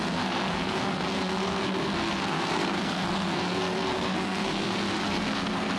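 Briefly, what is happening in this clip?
Many saloon stock car engines racing together around an oval track: a loud, steady engine din with no break.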